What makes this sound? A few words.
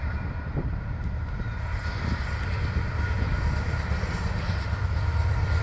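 freight train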